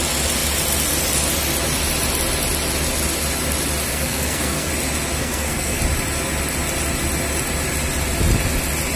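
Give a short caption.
Steady machinery noise and low hum from a submerged arc welding setup on a large steel pipe, with a few light clicks.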